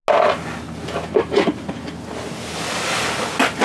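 The sound cuts in with a clunk, followed by two pairs of quick knocks, one pair about a second in and one near the end, over a low steady hiss.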